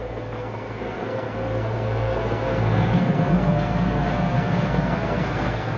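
A train running, a steady rumble with a low hum that grows louder about halfway through.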